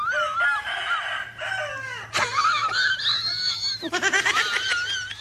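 Shrill animal cries and squeals, wavering up and down in pitch, with a sudden rising cry about halfway through and a quick pulsing run of cries near the end.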